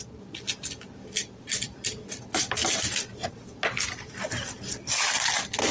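Hands sliding and folding a flexible pale green item on a wooden tabletop: scattered light taps and rustles, with a longer rustle about four and a half seconds in.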